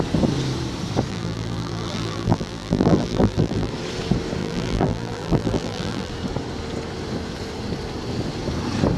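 Wind buffeting the microphone on a moving motorcycle, over the low steady running of the engine and the road, with irregular gusty thumps, a cluster of them about two and a half seconds in.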